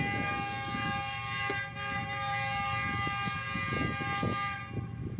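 Goods train's locomotive horn sounding one long, steady blast that cuts off about four seconds in, over a low rumbling noise.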